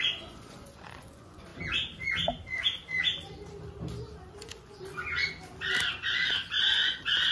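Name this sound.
conure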